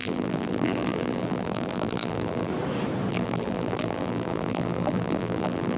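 Screwdriver turning the carburetor mounting bolts on an Echo CS-345 two-stroke chainsaw: scattered small metallic clicks and taps as the tool seats and turns in the bolt heads, with a quick cluster of them about two seconds in.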